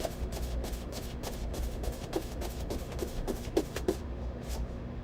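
A deck of tarot cards shuffled by hand: a steady run of soft card slaps, about three a second, with two slightly louder ones a little after the middle.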